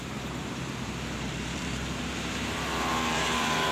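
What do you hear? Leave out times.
An engine passing by.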